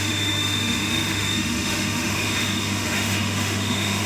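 Rotary tool spinning a wire wheel brush against a die-cast metal toy truck cab, scrubbing off old paint and rust. It runs steadily, a high motor whine that wavers slightly in pitch over a low hum and the hiss of the bristles on the metal.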